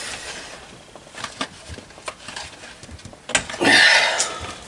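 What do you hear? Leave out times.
Hands handling parts on the top end of a Stihl MS660 chainsaw: scattered small clicks and taps.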